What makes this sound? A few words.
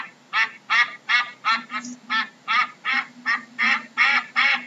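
duck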